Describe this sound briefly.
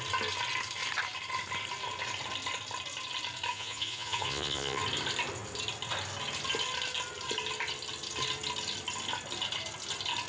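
Wooden spoon stirring in an aluminium pot of warm oil where green cardamom pods are frying, with a light sizzle and scattered clicks and scrapes of the spoon against the pot.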